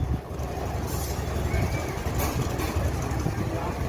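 Steady low background rumble with faint scattered noise.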